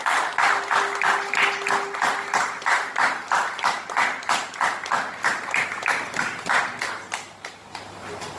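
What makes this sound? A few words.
applause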